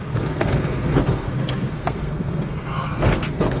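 Toyota RAV4 driving over a wet, potholed road, heard from inside the cabin: a steady low rumble of engine and tyres, with scattered knocks as the car goes over the broken surface.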